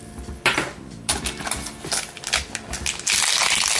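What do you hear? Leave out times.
Crinkling of a small plastic packet being handled and opened.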